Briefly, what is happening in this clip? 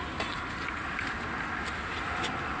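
A few faint clicks and knocks as a CZ .22 rimfire rifle is lifted off its tripod and handled.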